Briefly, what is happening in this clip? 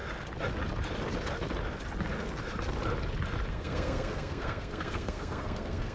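Mountain bike rattling over a rough downhill trail: a steady clatter of chain, frame and freehub with low wind and tyre rumble on the microphone.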